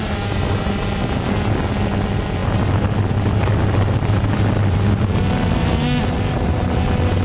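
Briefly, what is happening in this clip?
Camera drone's propellers and motors running steadily with a low hum.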